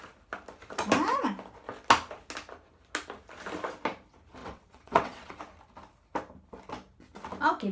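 Clear plastic packaging crinkling and rustling in irregular bursts as it is handled.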